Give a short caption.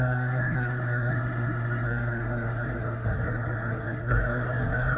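Motorcycle engine running under way while riding.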